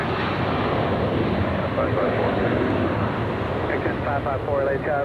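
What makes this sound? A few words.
jet engine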